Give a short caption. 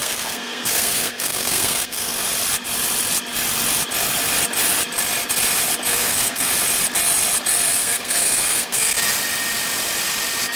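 Turning tool cutting into a large wooden blank spinning on a wood lathe: a continuous rough scraping of the steel against the wood, broken by frequent irregular clicks and knocks as the shavings tear off.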